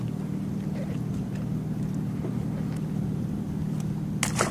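Motorboat engine droning steadily on the water, a low even hum. Near the end, a sudden burst of crackling, rushing noise.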